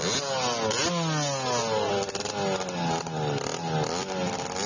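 Small motocross bike's engine revved on the spot, the pitch rising sharply and dropping back several times in short throttle blips.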